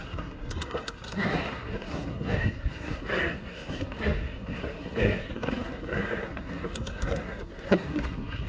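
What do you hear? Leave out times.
Mountain bike ridden over a dirt trail.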